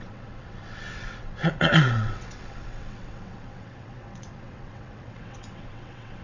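A few scattered light clicks over a steady low hum, with a short falling vocal sound, like a sigh or grunt, about one and a half seconds in.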